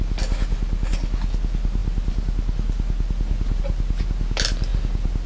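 Steady low hum in the background, with a few faint soft clicks and rustles as tweezers press and release a small piece of paper, the clearest near the end.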